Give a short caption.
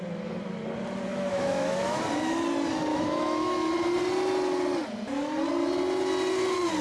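Racing quadcopter's brushless motors and propellers whining.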